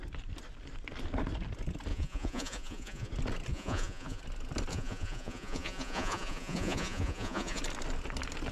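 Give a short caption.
Mountain bike rattling and clattering over rough trail, with dense irregular knocks and clicks over a steady low rumble.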